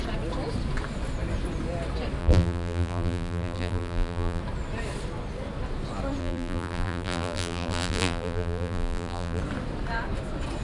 essen, flachsmarkt, gulaschkanone
Am Markt zum Mittag. Menschen bestellen Essen an einer Gulaschkanone. Einem Markwagen de lokalen Eintopf anbietet.
At the market at noon. People ordering food at the gulaschkanone - a market wagon that sells local stew.
Projekt - Stadtklang//: Hörorte - topographic field recordings and social ambiences